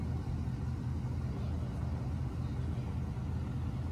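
Pickup truck engine idling with a steady low rumble.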